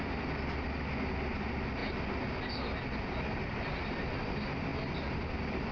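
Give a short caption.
Inside a JR Kobe Line commuter train running along the line: a steady, loud rumble of wheels and motors.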